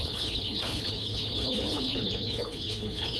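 A flock of baby chicks peeping continuously: a dense chorus of short, high cheeps that slide downward in pitch and overlap without a break.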